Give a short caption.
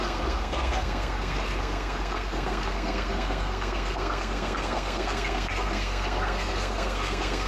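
Heavy typhoon rain heard from inside a building: a steady hiss of rainfall with scattered small drips and taps.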